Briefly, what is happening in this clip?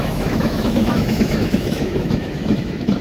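Two steam tank locomotives, an LSWR O2 tank engine and a Beattie well tank, working a train.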